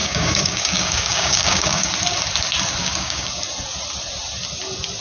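Hot oil sizzling and crackling around breaded chicken drumsticks deep-frying, with a few sharp clicks. The sizzle quietens about three seconds in as the drumsticks are lifted out of the oil on a wire skimmer.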